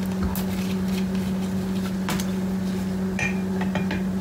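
A few sharp clicks and taps of plastic screw caps and sample vials being handled at a test-tube rack, over a steady low hum.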